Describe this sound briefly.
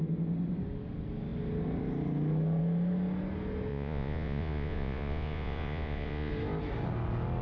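V8 car engine and exhaust accelerating from a stop, its pitch climbing and dropping back at several upshifts, with wind rushing over the microphone.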